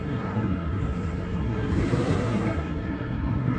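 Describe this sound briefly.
Wind buffeting the microphone over waves washing on the shore.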